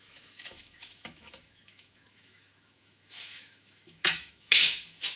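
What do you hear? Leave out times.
Metal slotted spatula clicking and scraping against a parchment-lined metal baking tray as baked pastry plaits are lifted and flipped.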